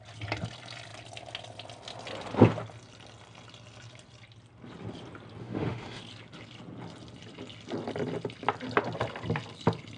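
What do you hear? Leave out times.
Tap water running and splashing during laundry washing, with scattered knocks and thumps.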